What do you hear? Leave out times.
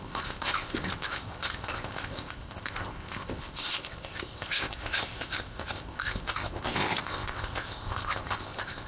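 Golden snub-nosed monkey biting and chewing a piece of apple close to the microphone: many short, irregular clicks and smacks of eating.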